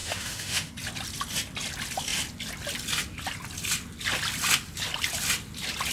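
Hands scooping and flinging muddy water in a shallow puddle: repeated irregular splashes, with water trickling and dripping back.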